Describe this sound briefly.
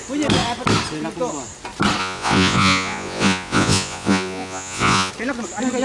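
Chopping blows of hand tools into a felled tree trunk: about a dozen sharp, irregular strikes of blade on wood, with men's voices between them.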